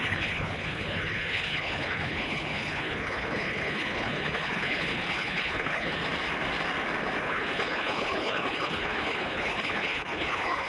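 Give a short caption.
Reading & Northern 425, a 4-6-2 steam locomotive, working a train, heard from a distance as a steady, even rush of sound rather than separate chuffs.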